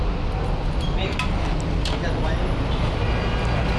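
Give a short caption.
Steady low engine and traffic rumble at a busy fuel station, with a few faint clicks and distant voices.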